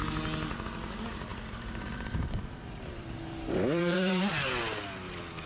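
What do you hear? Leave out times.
Mini dirt bike engines revving up and down as riders work the throttle through a race section, several times over.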